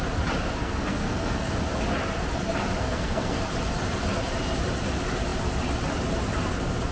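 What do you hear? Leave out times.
Subway station ambience: a steady low rumble with indistinct voices mixed in.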